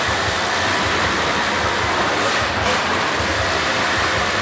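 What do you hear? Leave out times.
A car engine running loud and steady inside a wooden wall-of-death drum, the noise dense and echoing, with a few brief knocks.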